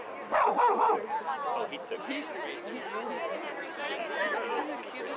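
Crowd chatter with a dog barking three times in quick succession about half a second in, the barks louder than the voices.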